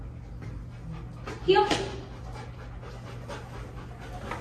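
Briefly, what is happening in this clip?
Young golden retriever panting in short, evenly repeated breaths.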